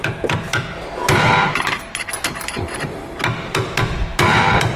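Uneven hammer strikes, steel on steel, on a long flat tool held against the top of a shock absorber shaft, each with a short metallic ring: driving off an aluminium top-mount insert that has corroded and seized onto the shaft.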